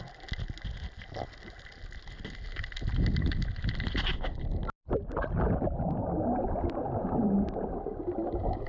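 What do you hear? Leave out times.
Muffled underwater sound picked up by a camera submerged among coral: a low, uneven rumble of moving water with gurgling and sloshing, and a faint steady high tone.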